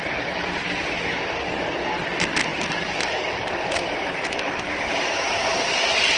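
Evangelion-liveried 500 series Shinkansen pulling out of the station, its cars running past the platform with a steady rolling rush. A few sharp clicks come about two and a half to three and a half seconds in.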